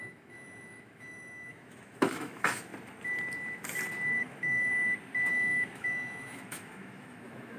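A Ricoh MP 8001-series office copier beeping repeatedly: one high tone in half-second beeps, about 0.7 s apart, with a pause after the first three. Two sharp knocks come about two and a half seconds in.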